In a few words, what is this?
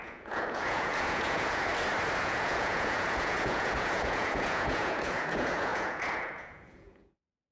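applause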